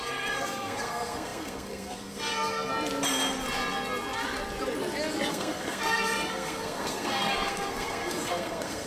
Bayonne, devant la cathedrale
Bayonne, cathédrale, cathedral, terrasse